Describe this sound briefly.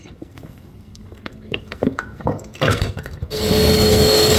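Electric hand mixer whipping cream.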